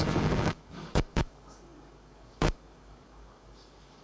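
Loud crackling noise and hum through a PA system cuts off abruptly under a second in, followed by three sharp clicks and then quiet room tone: audio trouble while the sound for a video playback is being connected.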